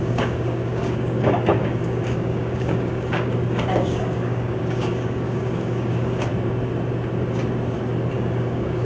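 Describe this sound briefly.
Steady low room hum with scattered short clicks, taps and scrapes of a whiteboard marker and eraser working on the board.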